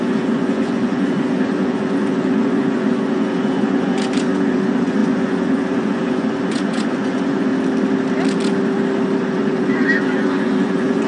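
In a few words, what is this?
hum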